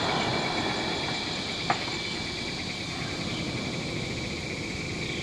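A steady high-pitched insect chorus of trilling at dusk, with one brief click about two seconds in.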